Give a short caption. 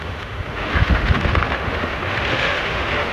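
Wind buffeting a microphone carried at speed along an open road: a steady rush of noise with a heavy low rumble.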